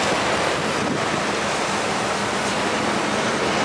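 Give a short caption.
Slow stop-and-go traffic of cars and diesel coach buses entering the Lincoln Tunnel: a steady mix of engine and tyre noise with a few short clicks.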